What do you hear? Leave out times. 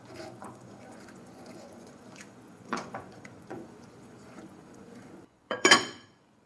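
Kitchen utensils and dishes clinking and knocking now and then over a steady low hum.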